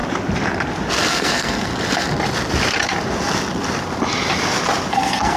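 Plastic bags rustling and items clattering as a hand rummages through a dumpster: a short rustle about a second in, then scattered sharp clicks and knocks, the loudest near the end.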